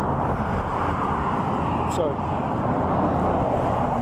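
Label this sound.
motorcycle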